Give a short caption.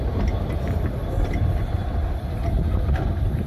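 Wind on the microphone over the low rumble of a small narrow-gauge saddle-tank steam locomotive.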